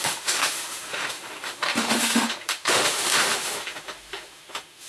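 Plastic packaging rustling, with clicks and knocks, as a motorcycle exhaust system is handled, loudest in two stretches about two and three seconds in.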